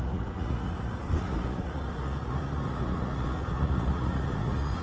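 Honda CG 160 Fan's single-cylinder four-stroke engine running steadily at low revs while the motorcycle rides along, with wind and road noise on the helmet-mounted microphone.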